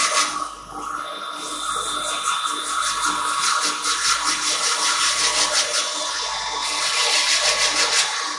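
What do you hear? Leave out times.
Cordless drill spinning a sanding pad against a silver birch bowl turning on a wood lathe: a steady whirring hiss of abrasive on wood.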